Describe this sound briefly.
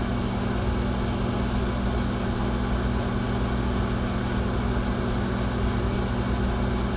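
Steady airflow hiss of a Quick 861 hot air rework station blowing on a circuit-board chip to melt its solder for removal, over a low steady hum.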